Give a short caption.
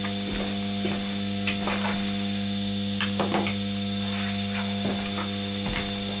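Hotpoint washing-machine motor, a three-phase induction motor run from single phase through a 16 µF capacitor, running steadily at 110 V with a constant mains hum, at about 2800 rpm on 50 cycles. A few faint light clicks come from the clamp meter being handled.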